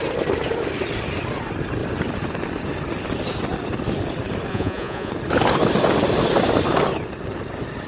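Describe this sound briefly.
Wind rushing over the microphone of a moving vehicle, mixed with the vehicle's engine and road noise, swelling in louder gusts several times.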